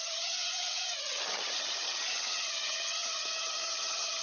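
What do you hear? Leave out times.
DJI FPV drone's brushless motors and propellers running in flight, heard up close from the camera mounted on the airframe.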